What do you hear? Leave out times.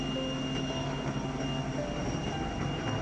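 Leonardo AW139 rescue helicopter hovering close by: a heavy, steady rotor and engine noise with a constant high turbine whine above it.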